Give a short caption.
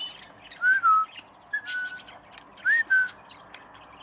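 Aviary parrots calling.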